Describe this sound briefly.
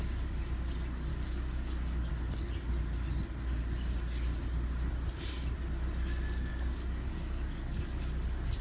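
Caged blue-crowned hanging parrots (serindit) chirping in high, thin, rapid notes over a steady low rumble.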